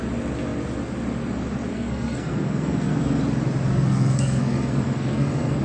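A low steady motor hum that grows louder about two and a half seconds in and eases near the end, with one sharp clink right at the start.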